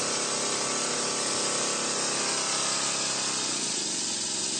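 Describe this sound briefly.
Small homemade steam engine running under steam from its boiler, with a loud steady hiss of escaping steam and a fast mechanical running chatter.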